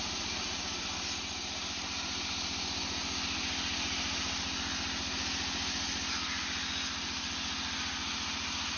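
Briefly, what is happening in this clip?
Sawmill band saw running steadily while it rips a small teak log lengthwise. The sound stays even throughout, with a couple of faint knocks.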